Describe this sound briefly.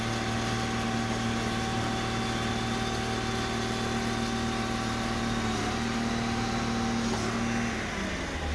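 Car crusher's engine-driven hydraulic power unit running steadily.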